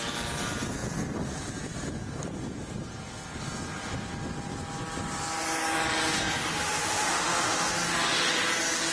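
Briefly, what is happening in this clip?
Several kid karts' small two-stroke engines buzzing as they race around the track, overlapping, their pitch rising and falling as they speed up and ease off.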